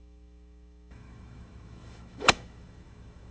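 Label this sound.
golf club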